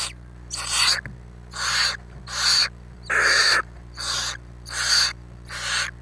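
Barn owl nestlings making their rasping, hissing 'snore' calls, about nine short hisses roughly one a second, the food-begging call of chicks in the nest.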